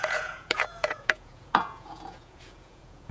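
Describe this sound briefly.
Wooden pestle pounding shredded green papaya in a wooden mortar.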